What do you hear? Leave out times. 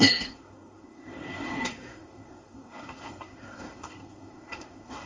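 Iron weight plates clanking against the barbell sleeve and each other as they are stripped off the bar: three sharp metallic clanks that ring briefly, with quieter scraping and shuffling between them.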